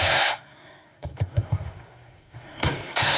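Cordless drill spinning bolts out of a hydraulic pump's cover in short bursts of motor whine: once at the start and twice near the end, with a few light knocks of metal parts in between.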